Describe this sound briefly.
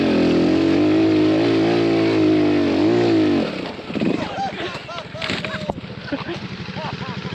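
Trials motorcycle engine heard close from the rider's helmet, revving up and easing off over and over as the bike climbs a muddy hill track.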